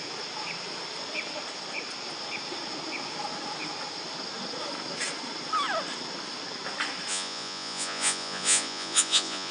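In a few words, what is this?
monkey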